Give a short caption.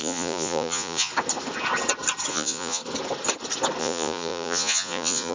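Solid, clear tube-ice cylinders clattering and clinking as they drop out of a tube ice machine's outlet onto a heap of ice in the hopper, a rapid irregular stream of impacts. Under it runs the machine's steady mechanical noise.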